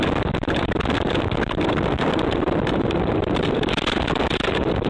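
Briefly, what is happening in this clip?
Continuous loud rumble and wind buffeting on an onboard camera riding a mountain bike fast down a dirt trail, the tyres and rattling mount running without a break.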